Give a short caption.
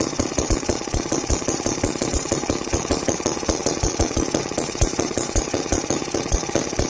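Modified Chinese M12 miniature petrol engine running fast and evenly.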